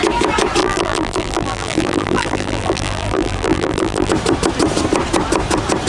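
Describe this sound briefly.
Cleaver chopping young green mango into thin slices on a wooden cutting board.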